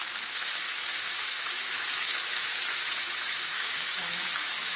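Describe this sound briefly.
Chickpeas and potato pieces frying in oil in a pan, a steady, unbroken sizzle.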